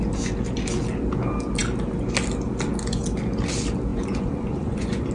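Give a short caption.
A person chewing a mouthful of soft lasagna close to the microphone, with irregular wet mouth clicks and smacks.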